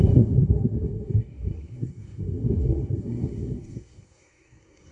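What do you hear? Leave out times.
Wind buffeting the microphone.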